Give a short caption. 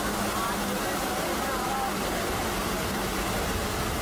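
Waterfall rushing steadily, with people's voices indistinct behind it.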